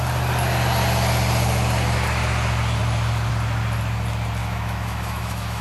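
A vehicle driving past, its road noise swelling to a peak a second or two in and then slowly fading over a steady low hum.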